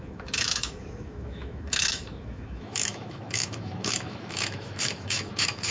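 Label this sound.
heat gun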